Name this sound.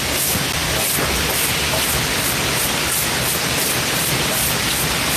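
hand brush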